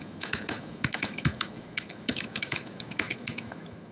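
Typing on a computer keyboard: a quick, uneven run of key clicks as a name is typed in.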